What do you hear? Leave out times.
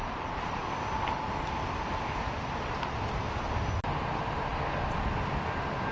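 Street traffic and idling vehicles.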